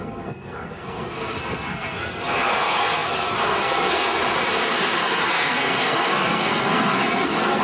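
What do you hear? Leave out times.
Jet aircraft flying past in formation.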